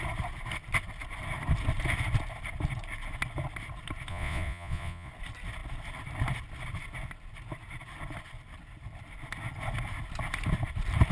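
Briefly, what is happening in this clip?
Mountain bike descending a dirt singletrack, heard from a camera on the rider: wind buffeting the microphone and tyres rumbling over the dirt, with frequent sharp clacks and rattles as the bike hits bumps.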